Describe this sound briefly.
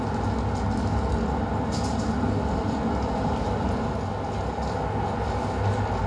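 A steady low rumbling drone from a recorded soundscape played over a lecture hall's speakers, with a few faint brief crackles now and then.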